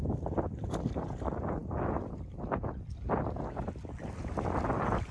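Wind buffeting the microphone with irregular splashing and sloshing of river water as a hooked brown trout thrashes at the surface and is scooped into a landing net.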